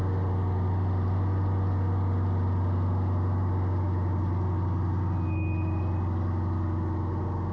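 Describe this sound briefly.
2021 Chevrolet C8 Corvette's 6.2-litre LT2 V8 just after starting.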